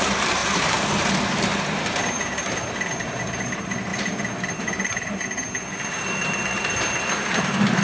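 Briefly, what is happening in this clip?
Prewar Lionel O gauge tinplate train running on three-rail metal track.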